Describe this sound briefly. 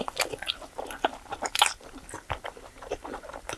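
Close-miked eating: a person biting into and chewing crisp-fried Korean street desserts, with many short, irregular crunchy crackles mixed with softer chewing.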